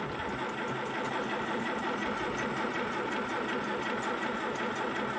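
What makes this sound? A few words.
tractor starter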